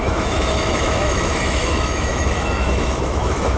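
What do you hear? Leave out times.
Freight train of tank cars rolling past: a steady rumble of wheels on rail.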